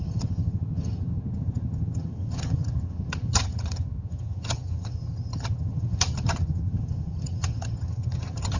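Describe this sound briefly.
Plastic puzzle cube being twisted by hand: sharp, irregular clicks and clacks as the layers turn and snap into place.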